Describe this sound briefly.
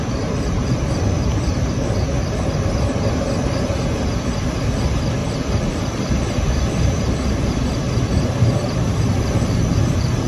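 Night insects chirring steadily in a high pulsing trill over low background noise.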